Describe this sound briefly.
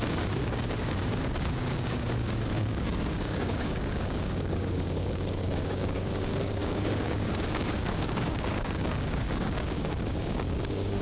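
Motorcycle engine running at a steady speed under loud wind rush across the microphone of a camera on the moving bike.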